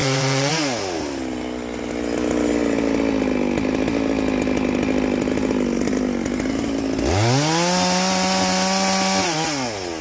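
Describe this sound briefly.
Neo-tec NS892 two-stroke chainsaw, a Stihl MS660 clone with a cannon muffler, running at full throttle and cutting into a log.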